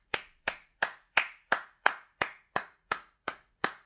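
One person clapping their hands in a steady rhythm, about three claps a second, roughly a dozen claps in all.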